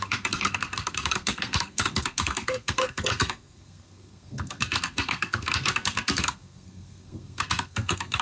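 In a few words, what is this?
keyboard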